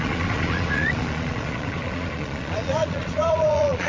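Military truck's engine running as it drives away, with short voices calling out about a second in and near the end.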